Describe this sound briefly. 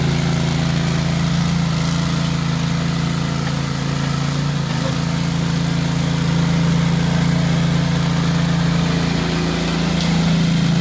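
Ramrod 750A mini skid loader's engine running steadily while the loader is driven and its bucket worked.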